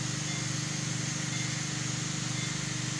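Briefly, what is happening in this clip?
Steady hum and hiss of running endoscopy equipment: fans and pumps in the endoscope tower.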